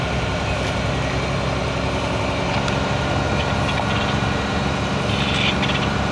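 An engine idling steadily with a low, even hum; a single sharp click about three and a half seconds in.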